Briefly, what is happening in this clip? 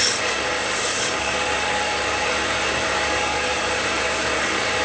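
Wood lathe motor running steadily while a hand chisel scrapes and cuts the spinning wooden spindle.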